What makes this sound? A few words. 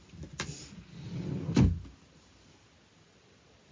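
person moving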